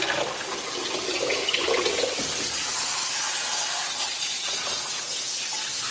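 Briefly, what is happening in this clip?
Water running steadily into a dog-grooming tub as a wet dog is washed and rinsed, with small splashes.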